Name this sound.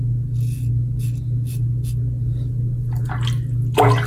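safety razor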